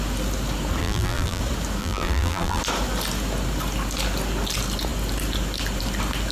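Several people chewing sauce-covered McDonald's french fries: soft, quiet chewing with scattered small mouth clicks and ticks.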